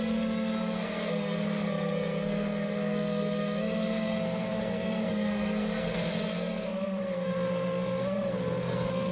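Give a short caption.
5-inch FPV quadcopter's brushless motors (FLYWOO NIN 2207, 2450Kv) spinning three-blade props, a steady buzzing whine held at a near-constant pitch.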